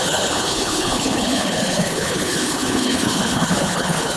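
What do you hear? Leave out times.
Suction pump of a lollipop vending machine running with a steady rushing hiss while its suction-cup tube lifts a swirl lollipop and carries it to the prize chute.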